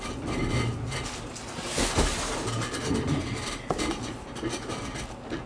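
Soft irregular rustling and a few light knocks from sealed trading card boxes and their plastic wrap being handled.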